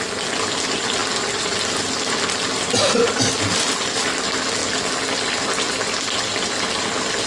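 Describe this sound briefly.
Spicy catfish and Thai eggplant stir-fry simmering in a steel wok over a gas burner: a steady sizzling, bubbling hiss.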